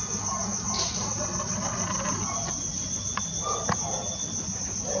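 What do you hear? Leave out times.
Night insects, chirping crickets, keep up a steady high trill.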